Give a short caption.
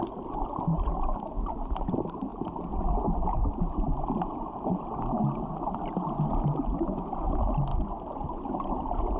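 Muffled underwater wash and low rumble of water moving around a submerged camera.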